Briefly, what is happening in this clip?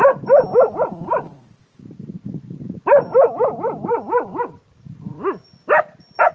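Cocker spaniel howling in two bouts, each a run of quick wavering notes.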